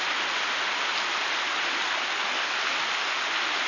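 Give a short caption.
Shallow river running over stones, a steady rushing of water.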